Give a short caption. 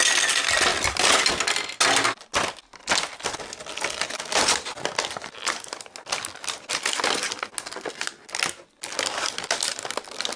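Clear plastic packaging crinkling and crackling as it is handled and pulled apart, with paper and cardboard rustling.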